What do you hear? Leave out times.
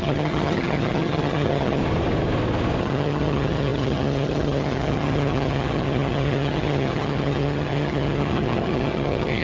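Sodi go-kart engine running at racing speed, heard from on board the kart. The engine note keeps rising and falling as the kart brakes and accelerates through the corners, over a steady rush of noise.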